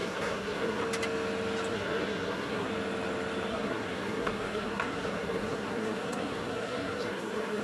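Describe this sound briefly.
Excavator running, heard from inside the cab: a steady mechanical hum with one constant tone while the boom and bucket work a sand slope.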